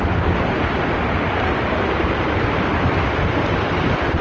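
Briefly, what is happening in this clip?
Swollen river floodwater rushing steadily.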